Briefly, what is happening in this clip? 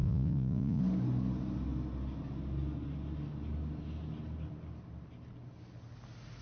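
Low rumble of a passing motor vehicle.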